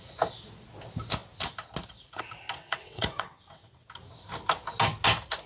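Small screwdriver tightening screws into the front chassis plate of a 1:18 diecast model car: scattered light clicks and ticks of the tool turning in the screw heads, the loudest pair about five seconds in.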